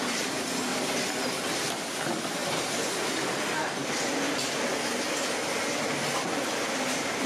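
Steady mechanical din of paper-tube factory machinery running, a continuous rattling clatter with scattered light clicks.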